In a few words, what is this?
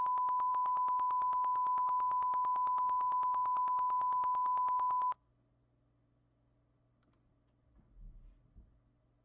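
test tone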